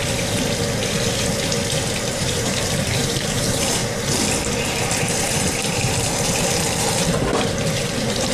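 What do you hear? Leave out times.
Kitchen faucet running steadily onto a trumpet and into a stainless steel sink as the brass and its slides are rinsed under the stream.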